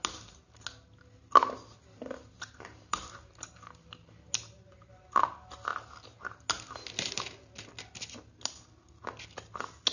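Crunching and chewing of a crisp brown edible cup, with pieces snapped off it by hand: irregular sharp crunches, the loudest about one and a half seconds in, and a denser run of crunching past the middle.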